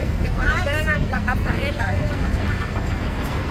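People talking over a loud, steady low rumble of wind buffeting the microphone.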